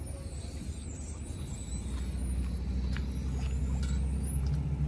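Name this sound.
vehicle engine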